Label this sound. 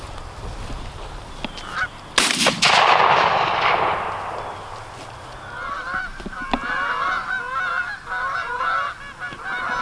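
shotgun; geese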